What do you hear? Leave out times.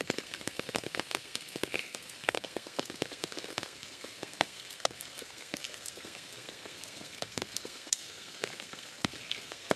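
Steady rain falling on leaves and wet ground, with frequent sharp, loud drops landing close by.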